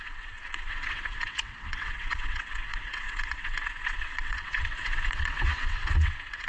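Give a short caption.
Mountain bike running fast down a dirt and gravel forest singletrack: a continuous hiss of knobbly tyres over loose stones and dirt, dense with clattering rattles from the bike over rough ground, and heavy low thumps several times.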